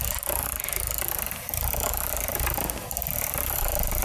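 The XP-Pen Artist 12 Pro's shortcut wheel turned by a fingertip, its detents clicking rapidly and close-miked, with two short pauses about a second and a half and three seconds in.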